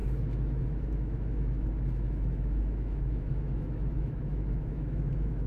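A car in motion heard from inside its cabin: a steady low rumble of engine and tyre noise at an even cruising speed.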